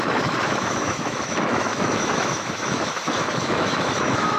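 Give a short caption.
Passenger train coach running along the track: wheels clattering on the rails and air rushing past, with a high whine that comes and goes.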